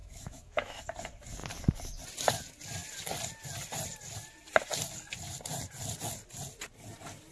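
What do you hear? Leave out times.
Chillies being crushed on a flat stone grinding slab with a hand-held half-moon stone: repeated rubbing, scraping strokes of stone on stone, with a few sharp knocks. Faint repeated chirps sound in the background.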